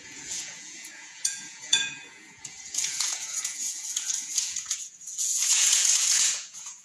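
A metal whisk clinks twice against a glass mixing bowl, then small paper sachets rustle and crackle as they are handled and torn open, loudest about two-thirds of the way through.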